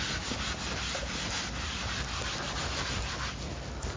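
Chalk being erased from a chalkboard: quick, repeated back-and-forth rubbing strokes that die away about three and a half seconds in.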